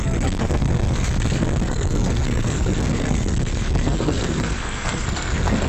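Loud, steady wind noise on the microphone of a moving vehicle, over the low rumble of the vehicle running along a rough road.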